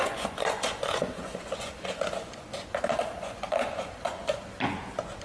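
Scissors snipping through the cardboard of a painted drink carton, a series of short crisp snips about every half second as the opening is cut out, stopping about four and a half seconds in.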